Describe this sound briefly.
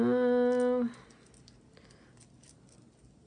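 Small metal jewelry pieces clinking faintly as they are handled.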